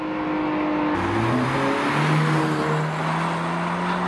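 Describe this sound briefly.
Performance cars accelerating hard past one after another, among them a Porsche 718 Cayman GT4 RS. The engine notes climb in pitch and drop sharply at each upshift, many times over.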